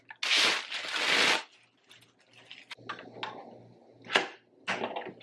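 Plastic bag crinkling loudly for about a second as it is pulled off a vacuum handle, then scattered plastic clicks and knocks as the handle is fitted into the top of the vacuum body, with one sharp click about four seconds in.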